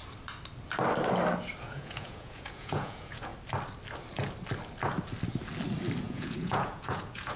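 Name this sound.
spoon stirring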